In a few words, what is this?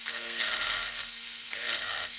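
rotary tool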